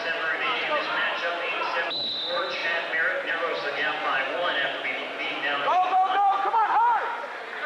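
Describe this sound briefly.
Many people's voices in a gymnasium, talking and calling out over one another without a break, with a few short high steady tones standing out above them.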